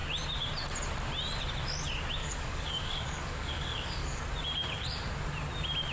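Small birds chirping, a steady run of short high chirps and twitters, quiet over a low steady rumble, as in a field recording of birdsong.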